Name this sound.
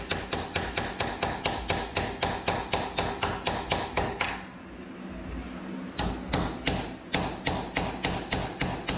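hammer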